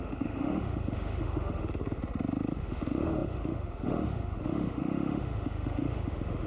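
Dirt bike engine running while being ridden along a trail, the revs rising and falling as the throttle opens and eases off several times.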